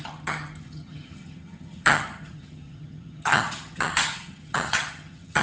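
Table tennis ball clicking off bats and the table: a few scattered sharp ticks, then a quick rally of about eight hits in the second half.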